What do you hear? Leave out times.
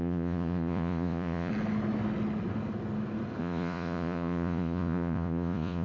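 Eurocopter AS532 Cougar twin-turbine medium helicopter hovering low, its main rotor and turbines making a loud, steady drone.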